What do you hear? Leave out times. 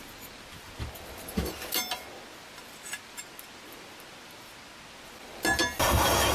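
Metal and wooden parts being handled on a wooden workbench: a run of clinks, taps and knocks of a steel billhook blade, tools and small wooden handle pieces, with a few louder passages of rubbing or scraping.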